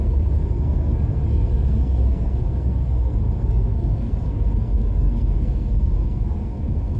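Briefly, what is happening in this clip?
Steady low road rumble heard inside a moving car's cabin as it drives on a snow-covered highway.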